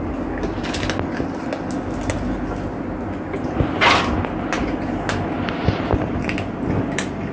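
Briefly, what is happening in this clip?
Cats eating dry kibble from a plastic storage bin: irregular crunching and clicking of the pellets.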